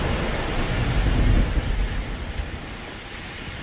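Heavy rain pouring down in a steady hiss, with a deep rumble underneath that is loudest about a second in and eases off toward the end: the onset of a cold front.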